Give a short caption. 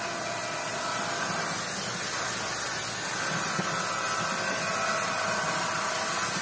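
Sweet potato washing machine running steadily, its rollers turning the sweet potatoes, with a constant mechanical whir and a high hiss of water.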